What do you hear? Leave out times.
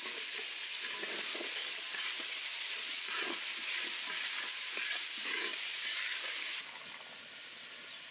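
Food frying in hot oil in a pan, sizzling steadily while a spatula stirs and scrapes it over and over.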